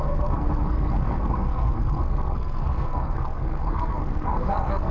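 A siren wailing over heavy engine and road rumble, heard from inside a car accelerating hard during a police chase.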